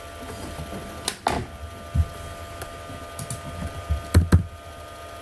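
Computer keyboard keys clicking in scattered single keystrokes, a few seconds apart at first and closer together near the end, over a faint steady hum.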